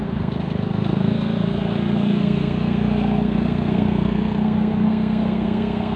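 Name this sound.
vehicle engine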